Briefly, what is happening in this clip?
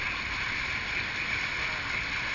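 Steady rushing noise of river water with wind on the microphone, unbroken and even throughout.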